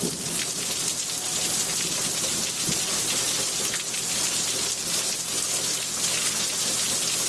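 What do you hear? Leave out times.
Steady heavy rain falling on trees.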